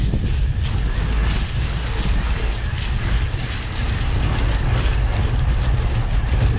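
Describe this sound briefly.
Steady wind rumble buffeting the microphone of a camera carried on an e-mountain bike as it climbs a track.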